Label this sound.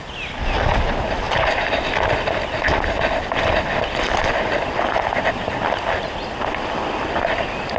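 footsteps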